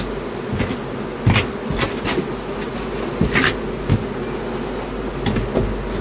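Steady buzzing of a crowded honeybee colony, with a few wooden knocks as a hive super is lifted and set onto the hive.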